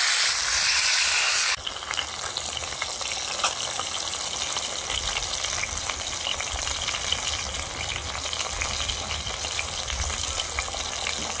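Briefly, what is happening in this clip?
Masala-coated jilebi fish (tilapia) shallow-frying in coconut oil on a hot dosa griddle, sizzling steadily.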